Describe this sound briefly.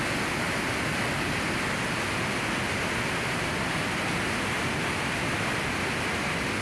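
Flash-flood torrent of muddy water rushing and churning: a loud, steady rush of water.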